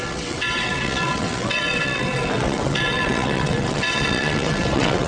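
Train rolling along the track with a steady rumble and rattle, and a bright chord repeating roughly once a second over it.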